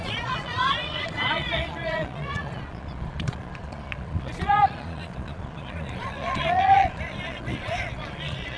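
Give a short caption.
Shouts and calls from youth soccer players and sideline spectators, a scatter of short overlapping voices.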